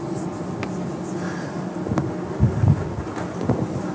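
A lecturer writing on a board: faint, scattered taps and scratches, with a few low knocks about two and a half to three seconds in, over a steady low room hum.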